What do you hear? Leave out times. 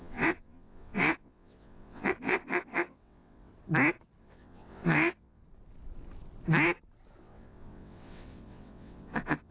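Mallard duck call blown in single drawn-out quacks, short quack runs and a fast feeding chatter.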